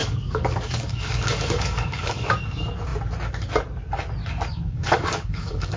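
Rustling and light clicking of hands and a baby macaque rummaging through items in a wicker basket, a run of short irregular ticks and crinkles, over a steady low hum.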